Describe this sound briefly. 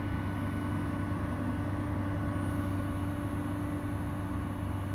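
Diesel engine and snowblower of a Volvo wheel loader running steadily under load as it blows snow into a dump truck, with the truck's engine alongside.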